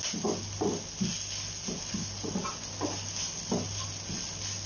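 Wooden spatula stirring and scraping grated coconut as it roasts in a little oil in a non-stick frying pan, in short strokes roughly two a second, over a faint sizzle. The coconut is being roasted brown and kept moving so the layer at the bottom of the pan doesn't burn.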